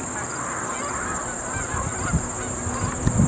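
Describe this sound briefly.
A large flock of geese honking continuously, many calls overlapping, with a steady high insect drone underneath.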